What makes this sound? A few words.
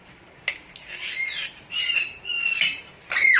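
parrot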